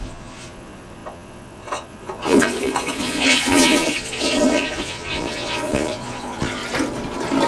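Toilet flushing: a rush of water starts about two and a half seconds in and is loudest a second later, then eases off to a lower, steady running.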